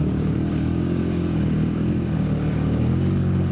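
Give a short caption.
Trail motorcycle engine running under way, its pitch rising and falling with the throttle.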